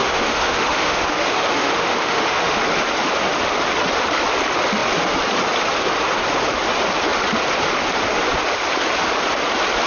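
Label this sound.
rushing water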